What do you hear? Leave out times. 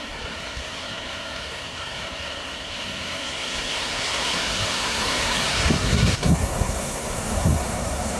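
Fountain jets splashing into a pond.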